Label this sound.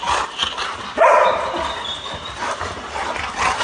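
dog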